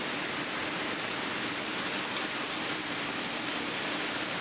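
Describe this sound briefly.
Stainless-steel ginger washing and processing machine with a motor-driven inclined conveyor running: a steady rushing noise with a steady hum underneath.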